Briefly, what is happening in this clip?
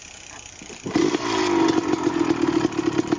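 Motocross dirt bike engine revving: a steady lower note with a rapid crackle.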